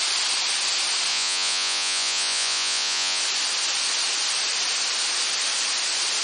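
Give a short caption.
A waterfall and the white water below it rushing steadily: a dense, unbroken hiss of falling water.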